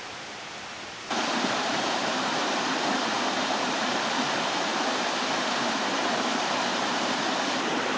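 Steady rushing outdoor background noise with no distinct events. It jumps abruptly louder about a second in and changes slightly again near the end.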